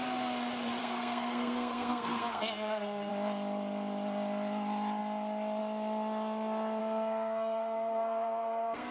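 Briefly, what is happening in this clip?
Rally car engines at full throttle on a tarmac hillclimb, one car after another.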